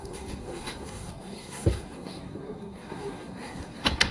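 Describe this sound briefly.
A baby mouthing and eating spoon-fed mashed food, with scattered soft smacking and clicking mouth sounds and a few small knocks.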